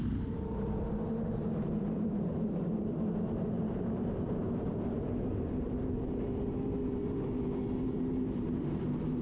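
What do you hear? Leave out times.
Yamaha FZ-09's 847 cc inline three-cylinder engine running while riding, with heavy wind rush on the microphone.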